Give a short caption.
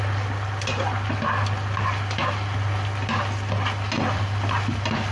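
Chicken pieces sizzling in a bubbling fish-sauce and sugar glaze in a nonstick frying pan, with frequent irregular clicks and scrapes as wooden chopsticks stir and turn them. A steady low hum runs underneath.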